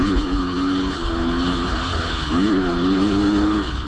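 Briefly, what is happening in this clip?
KTM SX-F four-stroke motocross bike engine heard from on board, revving up and falling back over and over as the rider accelerates and rolls off around a dirt track.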